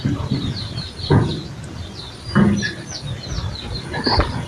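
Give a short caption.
A flock of week-old domestic chicks peeping constantly in quick, high chirps, with scattered knocks and clicks.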